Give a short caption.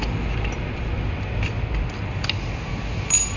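A few light metal clicks and taps as the parts of an electric scooter's folding hinge are handled and fitted together.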